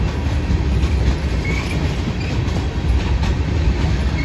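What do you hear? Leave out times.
Loaded tank cars of a freight train rolling slowly past: a steady low rumble of steel wheels on rail.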